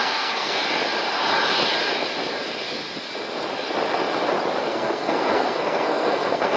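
Jet engine noise from an F-2 fighter's single F110 turbofan as it rolls along the runway: a steady rushing sound that dips about three seconds in and swells again.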